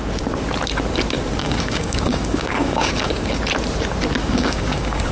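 Close-miked chewing of a mouthful of ice cream with chocolate-coated peanut pieces, with irregular small crunches as the nuts break.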